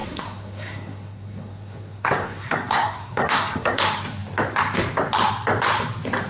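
Table tennis rally: the celluloid ball clicks off the paddles and the table top. There are a couple of hits at first, then a gap of about two seconds, then a quick, even exchange of about two to three clicks a second from about two seconds in.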